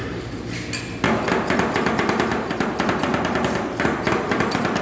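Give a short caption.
Metal spatulas chopping and scraping on the steel cold plate of a rolled ice cream machine, working fruit into the freezing cream base.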